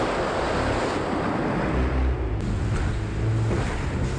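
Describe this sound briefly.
Jet boat engine running hard under rushing whitewater and spray, a steady low drone.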